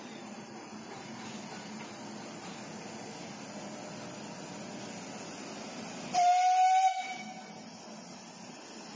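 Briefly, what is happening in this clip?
A steam locomotive running slowly toward and past the listener, its steam hiss growing steadily louder as it nears.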